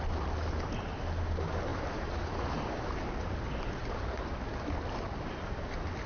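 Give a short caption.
Small waves washing and splashing against granite jetty boulders, a steady surf wash, with a constant low wind rumble on the microphone.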